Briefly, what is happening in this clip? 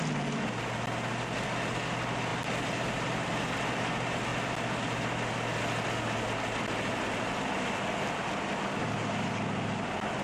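A 1973 Dodge Charger's 400 big-block V8 under way at speed, heard from inside the car.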